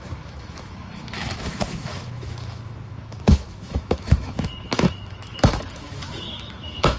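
Red plastic packing tape being picked at and peeled back off a corrugated cardboard box, with a rasping stretch about a second in. This is followed by several sharp knocks and taps on the cardboard as the flap is worked open.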